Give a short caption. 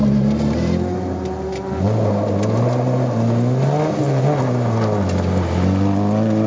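Rally car engines revving hard on a gravel special stage, rising and falling in pitch through gear changes and lifts.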